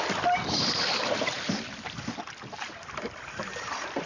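Water splashing and handling noise in a small boat as a large brown trout is lifted in the landing net, loudest in the first two seconds, then quieter with scattered knocks and clicks.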